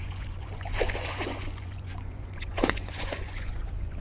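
Hooked largemouth bass thrashing and splashing at the surface as it is reeled in to the bank, with sharp splashes about a second in and again near three seconds.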